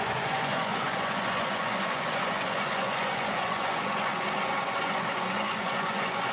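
Kadıoğlu walnut hulling machine running steadily: a motor hum under a constant wash of noise from wet walnuts churning in the drum and spilling out of the chute into a plastic crate.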